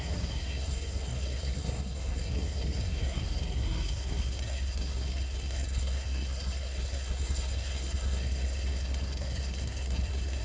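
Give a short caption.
Union Pacific diesel locomotives passing slowly close by: a steady, deep engine rumble with thin, steady high-pitched wheel squeal over it.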